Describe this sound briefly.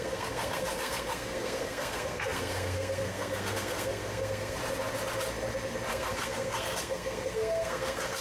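Light scratching and rubbing as hands work a hairpiece against the hair of a mannequin head, many small scrapes and clicks over a steady hum.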